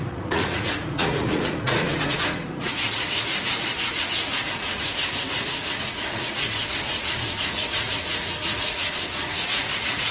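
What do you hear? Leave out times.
Sandpaper rubbed by hand over a wooden board in quick back-and-forth strokes.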